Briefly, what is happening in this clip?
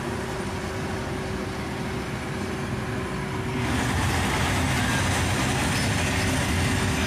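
Theme-park ambience beside a steel launched roller coaster.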